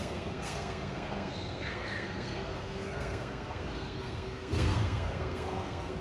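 Schindler 5500 lift's automatic doors sliding closed, with a faint steady hum. A single loud thump comes about five seconds in.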